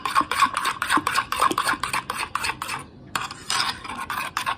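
Metal spoon stirring thick mayonnaise-based sauce in a bowl: rapid, rhythmic scraping against the bowl at about five strokes a second, with a brief pause about three seconds in.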